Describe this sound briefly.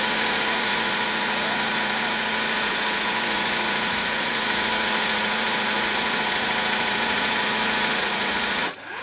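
Industrial sewing machine running steadily as it stitches embroidery.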